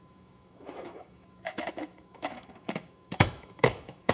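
Plastic lid being fitted and pressed down onto a loaded plastic blender jar: about ten irregular clicks and knocks, the loudest in the second half.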